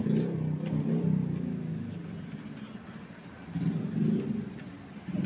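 A car engine running, its low hum rising in level a few times as if lightly revved.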